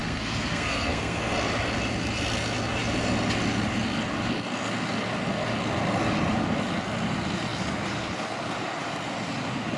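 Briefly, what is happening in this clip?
Airbus A319 jet engines at takeoff thrust, a loud steady rushing roar as the airliner climbs away.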